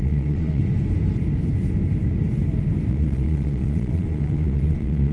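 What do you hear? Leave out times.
Steady low cabin rumble of a Boeing 737-800 in flight: its CFM56-7B engines and the rushing airflow, with a thin steady whine above the rumble.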